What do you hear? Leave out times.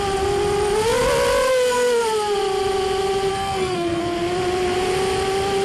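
Brushless motors and 5045 bullnose propellers of an ImmersionRC Vortex 285 racing quadcopter in flight, a high whine whose pitch follows the throttle.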